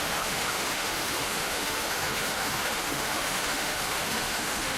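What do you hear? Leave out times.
Steady rain falling, a constant patter with no other sounds.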